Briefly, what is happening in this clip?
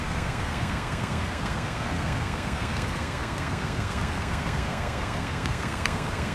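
Rain falling steadily on the forest and wet ground as an even hiss, with a few drops ticking now and then.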